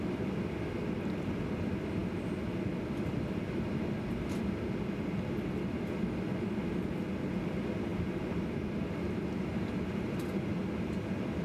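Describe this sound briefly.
Cabin noise inside a Boeing 737-800 taxiing: the steady hum and rumble of its CFM56 turbofans at taxi power mixed with rolling noise, with a few faint clicks.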